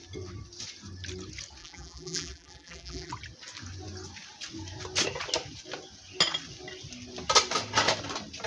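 Water splashing and sloshing in a metal cooking pot as meat is washed by hand, with light clinks against the pot. There are louder clattering knocks in the second half.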